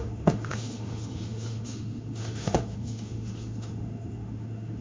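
Hand mixing and squeezing soft, sticky bread dough in a plastic bowl: faint rustling, squelching handling noise, with a few short sharp sounds in the first half-second and another a little past halfway.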